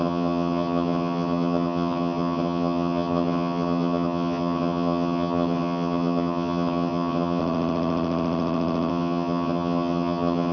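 A loud, steady drone with many overtones, held at one unchanging pitch for about twelve seconds and cutting off abruptly near the end.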